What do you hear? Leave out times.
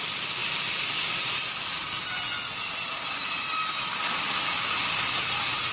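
Sawmill bandsaw running steadily and sawing through a merbau log, a continuous loud mechanical noise with a high steady whine.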